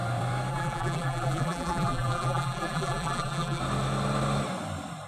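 Kubota M6040SU tractor's diesel engine running at a steady speed, fading out near the end.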